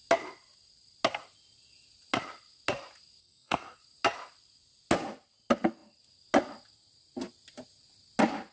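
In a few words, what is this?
chopping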